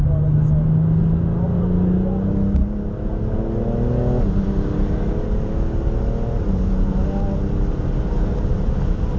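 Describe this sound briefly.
BMW F80 M3 Competition's 3.0-litre twin-turbo inline-six, heard from inside the cabin at track pace.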